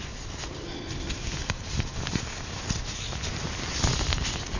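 Blue latex gloves scrunched and crinkled between the fingers close to the microphone, a soft, irregular crackling and rustling made of many small ticks.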